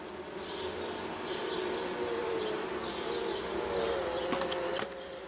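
Honeybees buzzing around an opened mating nuc, one bee flying close so that its buzz wavers up and down in pitch. Two light clicks sound about four and a half seconds in.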